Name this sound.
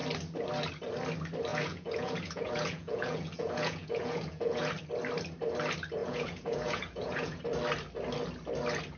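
washing machine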